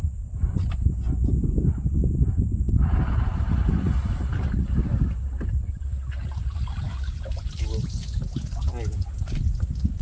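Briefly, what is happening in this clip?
Shallow lagoon water sloshing and trickling as a cast net is dragged slowly along the muddy bottom, over a steady low rumble.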